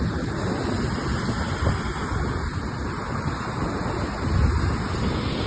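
Sea surf washing onto a pebble shore, a steady rushing wash, with wind buffeting the microphone in a low rumble.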